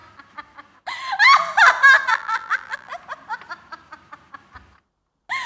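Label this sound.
laughter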